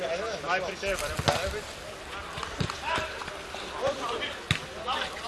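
A football struck three times with sharp thuds over a few seconds during play on an artificial-turf pitch, among players' shouts.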